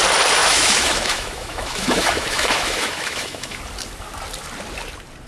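Splash of an object dropped into water, loud at first and then a water noise fading away over a few seconds.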